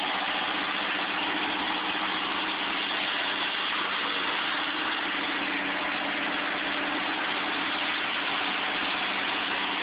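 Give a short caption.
Vehicle engine idling steadily, a constant hum with no change in pitch.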